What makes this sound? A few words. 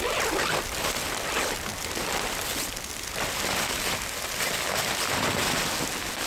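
tent fabric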